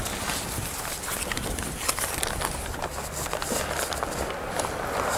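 Rustling and crinkling of a foil-lined paper sandwich bag being unwrapped by hand close to the phone's microphone, many small irregular crackles with a louder rustle near the end.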